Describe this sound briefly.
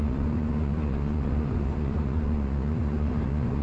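Steady cabin noise of an Airbus A319 in the climb, heard from a window seat over the wing: a deep rumble of jet engines and airflow with a constant low hum running through it.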